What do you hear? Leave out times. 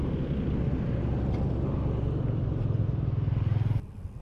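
Motor traffic passing close by on the road, a heavy truck's engine among it, mixed with wind rumble on the microphone.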